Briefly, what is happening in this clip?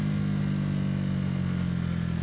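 KTM Duke 390 single-cylinder engine running through an Akrapovic Racing Line exhaust while riding. The exhaust note stays fairly level for long stretches and falls and rises with the throttle.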